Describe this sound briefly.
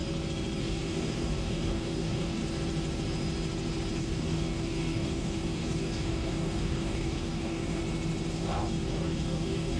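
Helicopter engine and rotors running in steady flight, heard from inside the cabin as a loud, even drone with a constant low hum.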